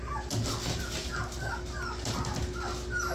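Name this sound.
puppy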